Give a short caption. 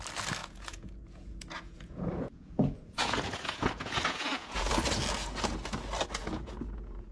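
Groceries being put away in a refrigerator and freezer: a few sharp knocks as items are set down on shelves and in the door, and two long stretches of plastic packaging crinkling and rustling.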